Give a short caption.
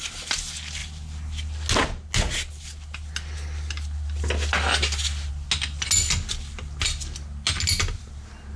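Knocks and clinks of a rusty three-jaw lathe chuck and metal tools being handled and probed on a workbench.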